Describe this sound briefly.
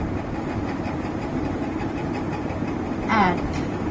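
A steady low mechanical hum runs throughout.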